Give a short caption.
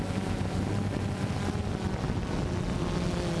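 FPV quadcopter's motors and propellers heard through its onboard camera: a steady motor hum over rushing air, with a brief shift in pitch as the throttle changes.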